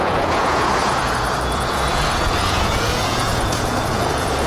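Motorcycle under way: the engine runs steadily under a heavy, even rush of wind over the microphone.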